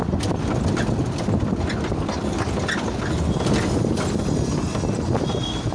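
Steady low rumble of a moving vehicle with air rushing over the microphone, broken by scattered light clicks and knocks.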